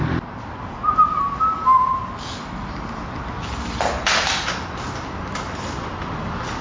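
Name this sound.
cordless drill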